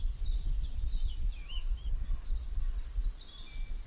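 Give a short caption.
Many birds chirping and trilling in quick repeated notes over a low rumbling noise.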